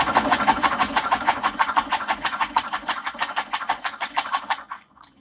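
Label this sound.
lab homogenizer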